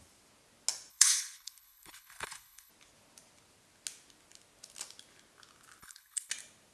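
Raw egg being cracked open by hand: a sharp crack about a second in, then scattered lighter clicks and taps of the shell being pulled apart over a plastic egg separator on a glass bowl.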